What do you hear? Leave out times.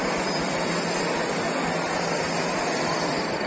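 Small quadcopter drone's propellers whirring steadily in flight.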